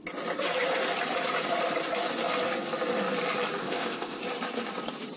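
Fuel pouring from a plastic gas can through a funnel into a jet ski's plastic fuel tank, a faint steady splashing wash that trails off about five seconds in.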